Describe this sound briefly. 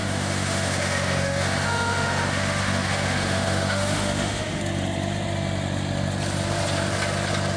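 Green Climber LV600 remote-controlled tracked slope mower, its Kohler engine running steadily under load while the front mulching head chews into dense vines and brush.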